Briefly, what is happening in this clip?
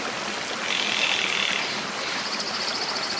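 Steady rush of running water.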